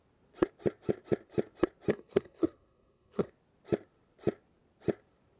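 Airsoft rifle firing single shots: a quick string of about nine shots in two seconds, then four slower shots about half a second apart and one more near the end.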